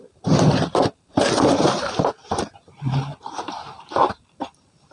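Cardboard box being opened by hand: a burst of cardboard crunching and scraping with a few sharp clicks, then softer rustling and light handling noises as the contents are moved.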